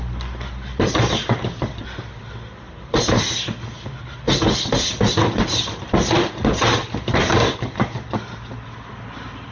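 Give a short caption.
Kicks and gloved punches landing on an Everlast Powercore freestanding heavy bag.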